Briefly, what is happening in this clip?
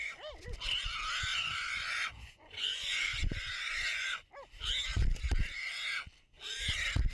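Caught wild hog squealing in long, loud screams, one after another with brief pauses between them. Low thumps come from the hog being jostled against the dog-mounted camera.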